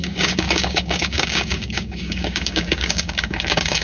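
Plastic snack-bar wrapper crinkling as the bar is handled, a quick irregular run of sharp crackles starting about half a second in.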